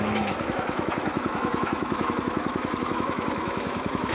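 The small engine of a Hanguk GSM-900G walk-behind cultivator runs with a rapid, even firing beat while its rotary tines till grassy soil. The cultivator is turning slowly with its rear support stand lifted. Near the end the engine note changes abruptly to a higher, steadier sound.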